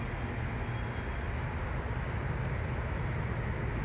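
New York City subway train running on the track: a steady, loud low rumble of wheels on rail.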